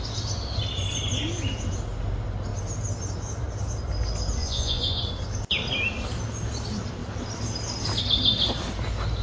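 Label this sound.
bird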